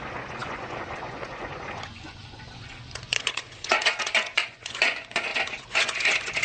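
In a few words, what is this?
clinking objects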